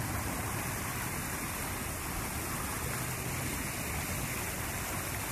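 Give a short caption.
Thunderstorm with strong wind and heavy rain.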